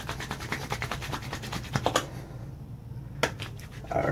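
Palms rubbed briskly together to warm and melt a scoop of thick, waxy heavy-hold pomade: rapid back-and-forth strokes for about two seconds, then softer rubbing with a single sharp click about three and a half seconds in.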